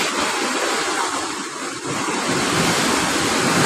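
Sea surf washing over a rocky shore, a steady rush with a short lull a little under two seconds in.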